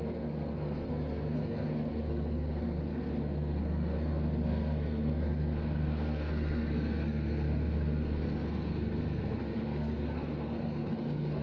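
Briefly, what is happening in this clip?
Passenger train rolling slowly, heard from inside a coach at its open door: a steady low rumble and hum.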